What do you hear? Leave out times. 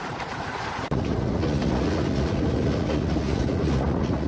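Moving passenger train, heard up close beside its wheels.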